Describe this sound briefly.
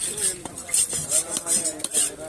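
A large curved fish-cutting knife slicing through a seer fish (king mackerel) on a wooden chopping block: repeated rasping strokes of the blade through flesh and skin, with a few sharp knocks of the blade on the wood.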